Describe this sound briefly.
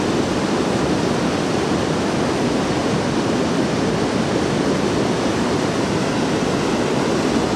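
A waterfall's water cascading over rocks and boulders: a steady, loud rush of falling water that never changes.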